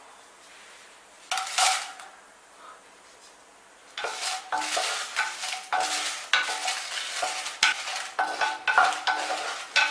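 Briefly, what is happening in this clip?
Wooden spatula scraping and stirring dried red chillies and coriander seeds frying in a little oil in an unglazed clay pot, with a light sizzle.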